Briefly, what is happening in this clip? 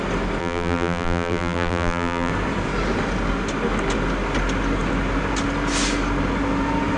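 Caterpillar IT28 wheel loader's diesel engine running under load, heard inside the cab.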